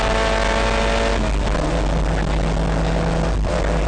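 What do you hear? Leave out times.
Suzuki Jimny rally car's engine heard from inside the cabin, revving up through the gears.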